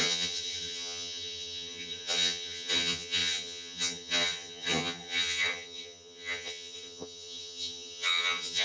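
Hand mixing semolina and grated coconut in a steel plate: scattered light taps and scrapes of fingers and a small steel cup against the plate, with one louder metal knock about seven and a half seconds in. A faint steady hum runs underneath.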